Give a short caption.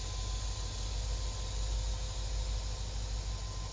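BNSF diesel-electric locomotives running at low speed with a deep engine rumble and a steady hiss.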